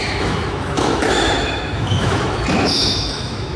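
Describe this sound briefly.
Squash rally.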